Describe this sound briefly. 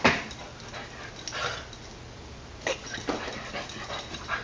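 Boston terrier playing rough with a soft toy.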